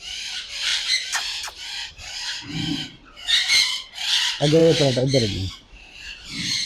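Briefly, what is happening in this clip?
Caged parrots screeching.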